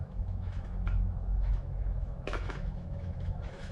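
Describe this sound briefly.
Small plastic clicks and rubbing as a lens hood is twisted and pushed onto a camcorder's lens, a few sharp ticks scattered among quieter handling sounds over a low hum.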